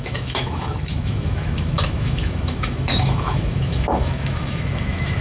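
Metal ladle scooping curry and clinking against ceramic bowls, with scattered clinks of utensils on dishes; the sharpest clink comes about four seconds in.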